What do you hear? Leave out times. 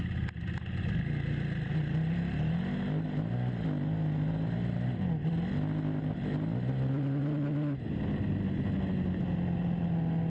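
KTM 950 Adventure S's V-twin engine running under way on a gravel track, over a steady rush of wind and tyre noise.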